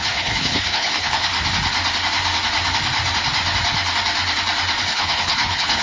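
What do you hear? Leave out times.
Starter cranking the 2007 Kawasaki ZX-10R inline-four engine in a ZX-7R frame.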